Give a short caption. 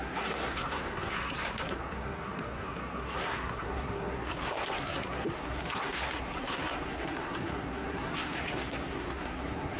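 Hands sloshing and splashing in shallow muddy water, groping for and gripping fish, with irregular small splashes and grass rustling.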